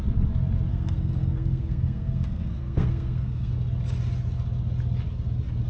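ATV engine idling steadily, with a single sharp click about halfway through.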